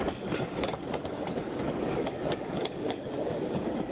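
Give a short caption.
Class 47 diesel locomotive with its Sulzer twelve-cylinder engine working as it hauls a passenger train towards the listener, growing steadily louder. As the coaches pass close by, their wheels click over the rail joints.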